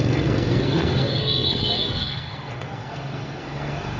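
Street traffic: a motor vehicle engine runs close by with a steady low hum, then fades a little after two seconds in. A brief high-pitched tone sounds near the middle.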